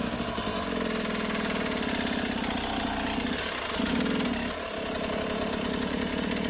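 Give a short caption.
Enduro motorcycle engine revving in repeated throttle bursts, rising and falling sharply with steadier running between, as the bike claws its way up a rocky creek bed.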